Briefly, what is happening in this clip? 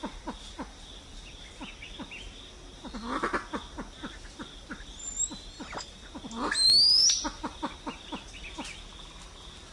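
Lophura pheasants giving flock-gathering calls.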